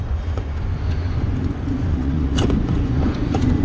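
A steady low hum with a few light clicks as a Pioneer car radio head unit and its wiring-harness plug are handled.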